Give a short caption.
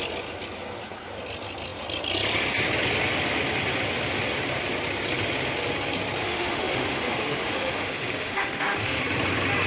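Tractor engines running steadily as tractors haul loaded trolleys in a race.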